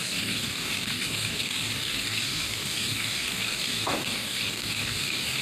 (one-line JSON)
{"title": "Stadtkern, Essen, Deutschland - essen, kennedy square, fountain", "date": "2014-04-04 13:40:00", "description": "On a big plain city square. The sound of a circular water fountain in the mild spring wind.\nAuf einem großen, flachen Stadtplatz. Der Klang von vier Wasserfontänen an einem runden Brunnen.\nProjekt - Stadtklang//: Hörorte - topographic field recordings and social ambiences", "latitude": "51.46", "longitude": "7.01", "altitude": "86", "timezone": "Europe/Berlin"}